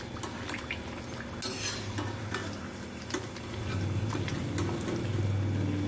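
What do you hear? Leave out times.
A steel ladle scraping and clinking against a metal kadai while fried mathri are lifted out of hot oil, which sizzles softly underneath. A few sharp clinks stand out.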